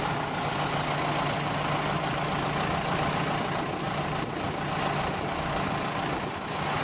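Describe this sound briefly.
Jansen BX-62RS tractor-driven wood chipper and the tractor engine powering it, running steadily with a constant low hum.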